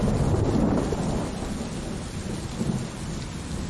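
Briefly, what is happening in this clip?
Steady rain with thunder rolling several times, deep rumbles that swell and fade.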